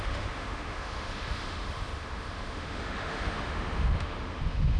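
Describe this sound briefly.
Wind buffeting the microphone of a camera on a moving bicycle, a gusty low rumble throughout.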